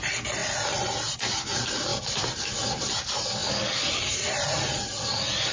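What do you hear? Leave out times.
Extremely fine aluminium oxide sandpaper rubbed under one fingertip around the inner mating surface of a Linn LP12 outer platter, making a dry, scratchy rub in quick, irregular short strokes. The sanding takes off oxidation spots, caused mostly by finger oil, that stop the platter mating properly with the inner platter.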